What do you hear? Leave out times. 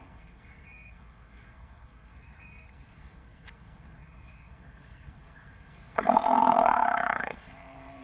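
Water buffalo calling.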